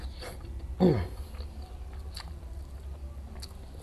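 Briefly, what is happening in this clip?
Close-miked eating: biting and chewing fried tofu, tempeh and vegetables with sambal, many small wet clicks over a steady low hum.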